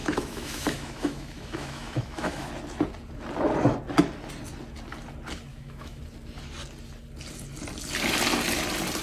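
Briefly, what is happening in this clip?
Rinsing a powder-dusted foam sponge in a basin of soapy water.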